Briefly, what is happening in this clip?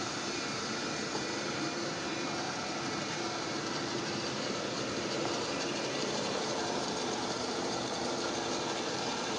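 Automatic film-lamination machine running.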